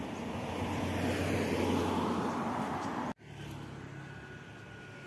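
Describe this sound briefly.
Road traffic.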